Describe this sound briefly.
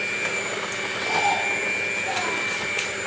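Electric hand mixer running steadily with a high whine, its beaters churning cream cheese in a metal pan.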